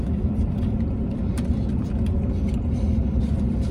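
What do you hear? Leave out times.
Steady low vehicle rumble heard from inside a car cab.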